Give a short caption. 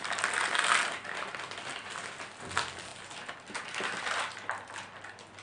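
Baking paper crinkling and rustling in several bursts as it is handled and peeled off a chocolate sponge cake, with a few sharp knocks in between.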